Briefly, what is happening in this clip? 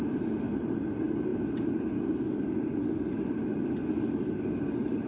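Gas burner of a small kaowool-lined foundry running at full heat, a steady, unbroken rushing noise, while a charge of brass and aluminum melts in the crucible.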